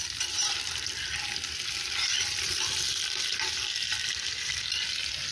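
Sliced onions sizzling in hot oil in a cast-iron potjie pot, with a spoon stirring and scraping through them. The steady sizzle cuts off suddenly near the end.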